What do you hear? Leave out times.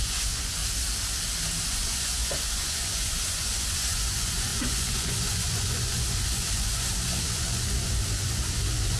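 Food frying and sizzling in a hot pan as it is stir-fried, a steady hiss with a few faint ticks from the utensil, over a steady low hum.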